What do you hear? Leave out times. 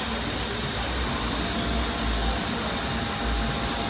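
MultiCam MG-series CNC router running: a steady rushing hiss of the spindle and its dust-collection vacuum, with a thin high whine and faint hums that shift pitch a few times.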